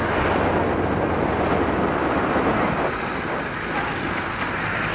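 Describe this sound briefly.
Wind rushing over the camera microphone on a moving Kawasaki Ninja 400, with the engine running underneath.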